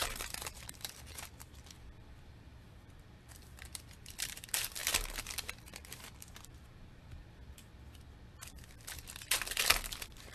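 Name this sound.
card pack wrapper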